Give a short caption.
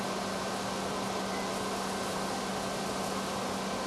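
Steady hum with a low constant tone and a hiss from a powered-up DMG Mori NLX-2500/500 CNC turning center idling with its spindle stopped.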